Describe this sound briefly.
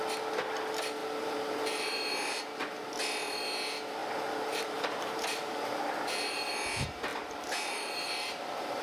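Landis surface grinder running with a steady hum from the wheel spindle as the table traverses back and forth.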